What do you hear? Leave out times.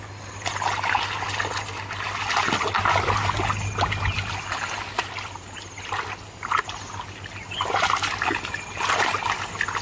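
Shallow muddy water squelching and splashing as hands grope through the mud for fish and feet wade through it, coming in irregular spells with a few sharp splashes.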